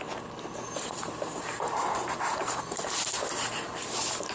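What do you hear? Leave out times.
Hard plastic dog puzzle toy clicking and knocking as a dog noses and paws at its lid, drawers and pegs.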